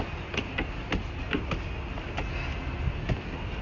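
Footsteps on wooden stairs and decking, irregular knocks of several people walking up, over a steady low rumble.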